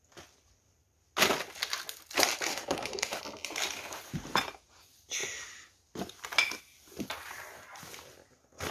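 Footsteps crunching and crackling over debris on a littered floor, in irregular runs of crunches with short pauses.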